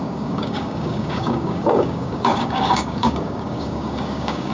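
A handful of light clicks and knocks from a metal straightedge and steel square being shifted and set down on a wooden board while marking it out, the loudest about halfway through, with quiet room tone between.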